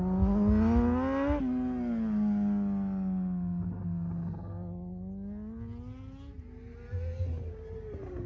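Superbike engine revving hard as it accelerates, its note climbing and then dropping sharply at a gear change about one and a half seconds in. The note sinks, climbs again, and drops at another shift later on.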